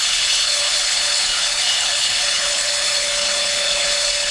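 Makita DTD157 18V brushless cordless impact driver running free with no load, spinning a socket on its adapter: a steady motor whine with no hammering.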